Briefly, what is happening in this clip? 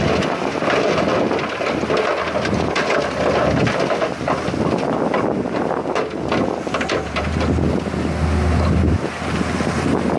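Komatsu D31P crawler bulldozer working rock: its diesel engine running under load with a continuous crunching of rock and steel tracks, broken by many sharp cracks and clicks. Wind buffets the microphone.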